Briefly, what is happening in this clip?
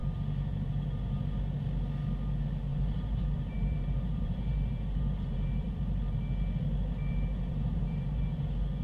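Heavy site machinery: a diesel engine running steadily while a backup alarm gives repeated high beeps.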